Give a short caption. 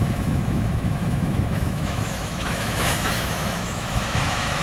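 Diesel engines of a pair of coupled sugar-cane locomotives running.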